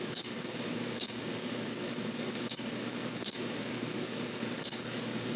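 Computer mouse clicks: five short, sharp clicks, spaced roughly a second apart, over a faint steady background hum.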